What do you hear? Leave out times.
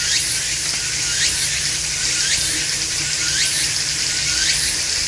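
Insects calling.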